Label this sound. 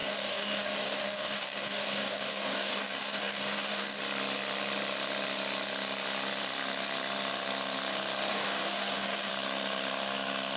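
garden tractor engine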